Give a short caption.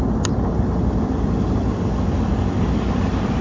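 Steady low drone of a river boat's engine, running evenly.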